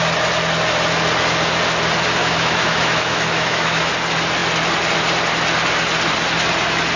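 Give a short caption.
Hasatsan H2050 vacuum hazelnut harvester running while it picks up through three suction hoses.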